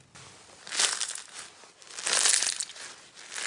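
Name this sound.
slime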